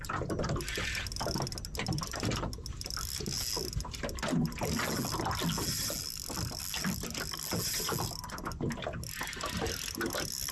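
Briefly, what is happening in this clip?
Choppy water slapping against the hull of a small aluminium boat in wind, with irregular knocks and splashes.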